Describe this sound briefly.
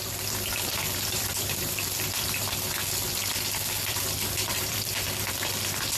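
Oil sizzling and crackling around a whole yellow croaker pan-frying undisturbed in a stainless steel wok over medium-low heat, a steady spatter of fine pops. A steady low hum runs underneath.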